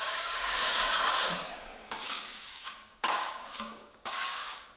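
Metal smoothing blade (lisseuse) scraping finishing joint compound across a taped plasterboard joint. One long stroke is followed by several shorter strokes about a second apart.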